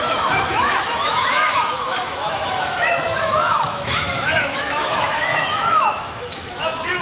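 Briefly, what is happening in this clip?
Basketballs bouncing on a hardwood gym floor amid many overlapping voices of players and spectators, echoing in a large gymnasium.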